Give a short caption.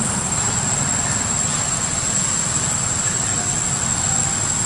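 Steady high-pitched insect drone that never lets up, over a low rumble.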